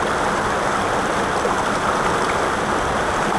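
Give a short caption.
Mountain stream rushing steadily over boulders and through small rapids.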